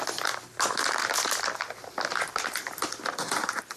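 Crinkling and rustling of plastic packaging being handled, in quick irregular bursts.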